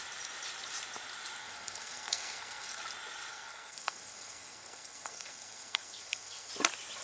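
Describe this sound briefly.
A cleaver chops lemongrass on a wooden board.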